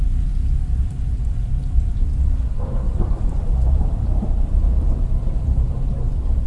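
Deep, continuous rumble like rolling thunder, with a faint steady drone above it; a rougher, brighter layer swells about two and a half seconds in, then fades.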